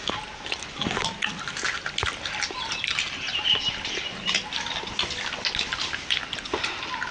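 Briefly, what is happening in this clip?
Mouths chewing a crisp fried noodle snack.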